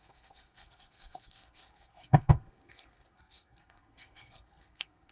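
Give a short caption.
Foam ink blending tool scrubbing over paper, a soft scratchy rubbing that comes and goes.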